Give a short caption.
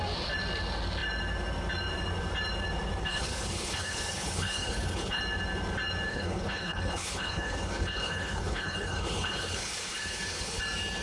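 EMD F59PHI diesel locomotive of an Amtrak Pacific Surfliner running alongside the platform with a deep steady engine rumble.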